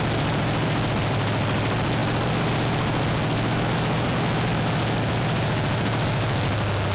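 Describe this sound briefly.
Chevrolet 283 small-block V8 running steadily, its exhaust coming straight out of open tube headers with no mufflers.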